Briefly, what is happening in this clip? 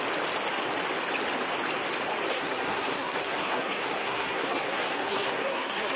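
Small rocky-creek waterfall, water washing over the rock and rushing steadily. The creek is running at a modest flow some days after heavy rain.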